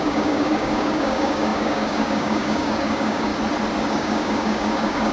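Monarch 16 CY engine lathe running under power, spindle turning and the carriage feeding from left to right on the leadscrew: a steady, even mechanical hum with a constant low tone.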